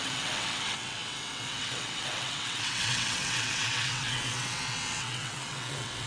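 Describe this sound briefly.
Electric hair clippers buzzing steadily as they cut close-cropped hair against the scalp.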